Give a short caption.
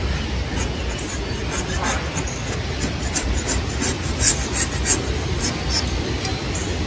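Razor blade clamped in vise grips scraping old head gasket material off the deck of a tractor engine block, in short, irregular scratching strokes.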